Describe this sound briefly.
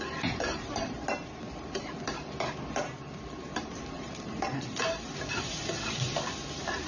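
Chopped garlic and onion sizzling in hot oil in a non-stick frying pan, stirred with a metal slotted spatula that scrapes and taps against the pan many times.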